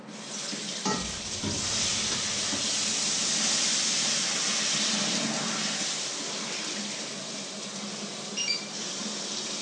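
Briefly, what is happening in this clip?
Kitchen tap running into the sink while a frying pan is rinsed under it, with a few knocks of the pan against the sink.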